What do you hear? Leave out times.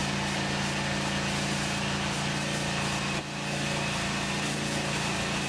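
The 8.2-litre MerCruiser V8 of a Sea Ray 250 SLX sterndrive boat running under way at speed: a steady engine drone over the rush of wake and wind.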